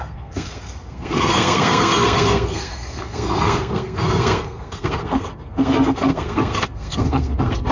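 Rough scraping and rubbing starting about a second in, then a string of small clicks and knocks: hands and tools working under the rear of a pickup truck by the rear wheel.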